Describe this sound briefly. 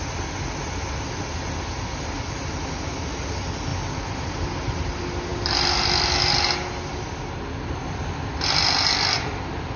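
A low, steady rumble as an electric multiple unit rolls slowly toward the platform.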